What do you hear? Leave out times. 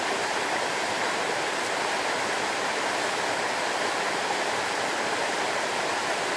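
Waterfall cascading down a rock face and splashing onto rocks into a stream: a steady, unbroken rush of water.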